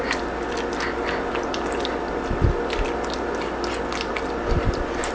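Cotton swab stirring a microworm culture into cooked oatmeal in a plastic container: faint wet squishing and many small sticky ticks, with two soft low thumps about two and four seconds in.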